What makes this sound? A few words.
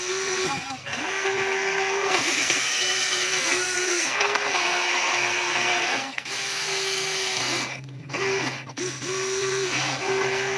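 toy excavator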